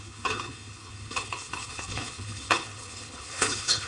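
Raw chicken pieces sizzling as they go into hot oil and browned onions in an aluminium pot. A steel ladle stirs them, with about five sharp clinks against the pot, the loudest near the end.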